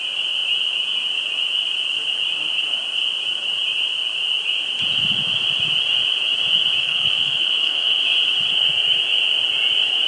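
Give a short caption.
Spring peepers calling in a dense, unbroken chorus, heard as one steady high-pitched ringing.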